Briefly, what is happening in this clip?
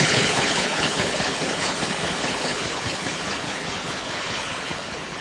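Steam-hauled passenger train passing at speed, its coaches' wheels clattering over the rail joints. The sound fades steadily as the train draws away.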